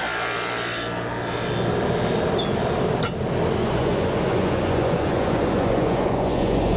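Central AC condensing unit switching on with a click, then its condenser fan motor spinning up over a couple of seconds and running steadily with a low electrical hum and rushing air. The fan is turning the wrong way, pulling air down into the unit instead of blowing it up and out.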